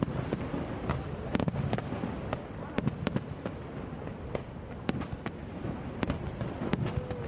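Fireworks bursting: about a dozen sharp bangs and cracks at uneven intervals, over the steady rush of water from Niagara Falls.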